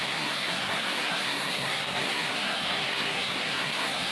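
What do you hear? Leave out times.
Steady rushing of the Schoharie Creek in flood.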